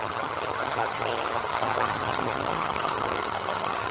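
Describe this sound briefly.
Steady rushing of a stream, with a low hum underneath.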